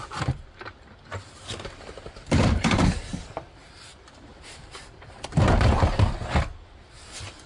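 A Milwaukee Packout plastic toolbox being unlocked from the box below, lifted off the stack and set down: two bouts of hard plastic knocking and scraping, one about two seconds in and one about five and a half seconds in, each lasting under a second.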